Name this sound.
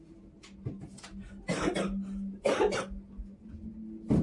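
cough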